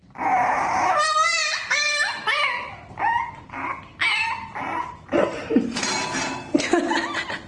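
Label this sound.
dog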